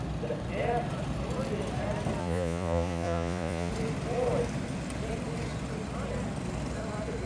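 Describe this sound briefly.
Several go-kart engines racing together, their pitch rising and falling over and over as the karts speed up and back off.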